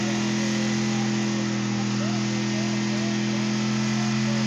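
A vehicle engine held at high, steady revs: a loud, unchanging drone while the vehicle pours out white smoke.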